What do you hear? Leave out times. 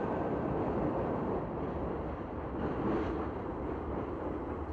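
Métro train rumbling on the rails in an underground station, slowly fading as it pulls away into the tunnel.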